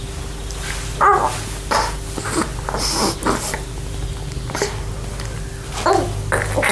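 A three-month-old baby making a few short grunts and snorting breaths, with the loudest, harshest one near the end.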